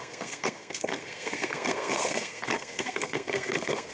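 Several hens pecking pieces of coconut bar cookie out of a plastic tub: a scatter of quick, sharp beak taps that grows into a thick run in the second half.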